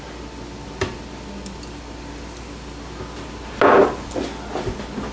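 A sharp knock of a cup or dish being set down on a kitchen countertop just under four seconds in, followed by a few light clicks and taps of kitchenware.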